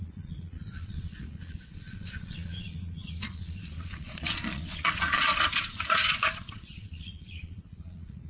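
A catch of small fish and snails shaken out of a mesh net trap into a metal pot: a flurry of rattles and clatters, loudest about four and a half to six seconds in, with another short burst near the end, over a low steady rumble of water.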